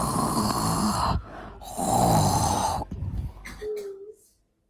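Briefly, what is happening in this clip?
A woman snoring loudly.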